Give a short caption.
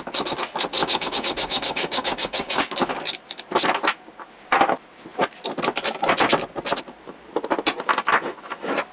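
Metal hand tools and drill parts being handled and worked on a wooden workbench, including a bearing puller: scattered clinks, knocks and scrapes.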